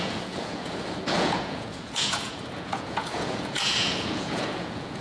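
Hand tools working the return springs of a rear drum parking brake shoe: a series of sharp metallic clicks and clanks, about half a dozen, the loudest near four seconds in with a short ring.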